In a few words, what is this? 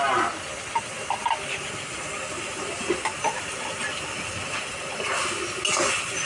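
spatula stirring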